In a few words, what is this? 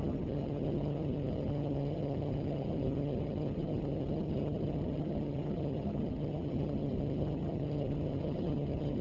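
car wind noise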